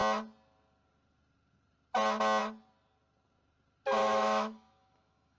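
Car-mounted air horn blasting three times, each about half a second long; the second blast is broken into two quick pulses. A short echo fades after each blast.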